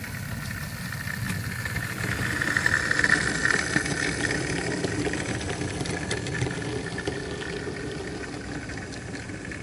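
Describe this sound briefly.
Model pannier tank locomotive running along the track with a steady electric motor whine, wheel rumble and light clicks.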